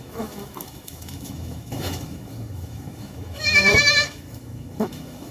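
A goat bleats once, a single wavering call under a second long, a little past halfway through.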